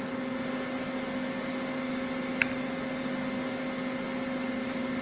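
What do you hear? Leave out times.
1994 Hwacheon Hi Eco 31A CNC lathe running under power.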